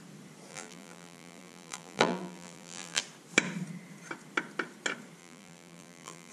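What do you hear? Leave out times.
Open-end wrench clinking against the steel hydraulic line fittings on a mini excavator's final drive motor: a scatter of sharp metallic clicks.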